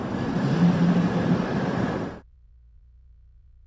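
Steady outdoor background noise, an even rushing hiss, which cuts off suddenly about two and a half seconds in, leaving only a faint low hum.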